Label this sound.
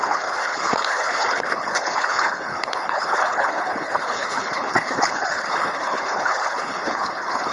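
lake waves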